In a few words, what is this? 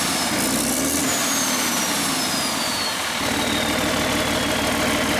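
diesel engine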